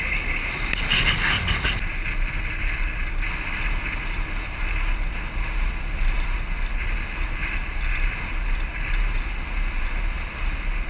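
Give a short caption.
Land yacht rolling fast across a hard dry lakebed.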